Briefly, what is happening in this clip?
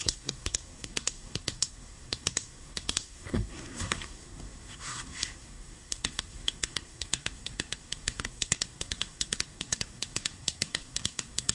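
Long fingernails tapping on a diving mask's lenses and frame: quick runs of light, sharp clicks.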